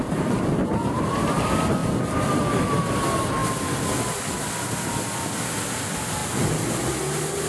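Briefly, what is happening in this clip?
Elgin Pelican street sweeper running and moving, a steady loud mechanical rush.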